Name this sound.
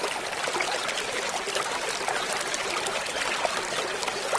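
stream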